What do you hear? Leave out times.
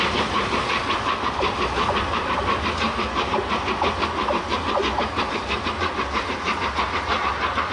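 Three-cylinder Peppercorn A1 steam locomotive 60163 Tornado working away under steam, its rapid, even exhaust beats fading as it draws into the distance.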